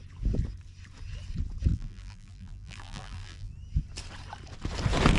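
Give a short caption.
Wind buffeting the microphone in uneven low gusts.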